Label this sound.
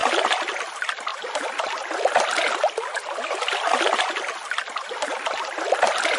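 water waves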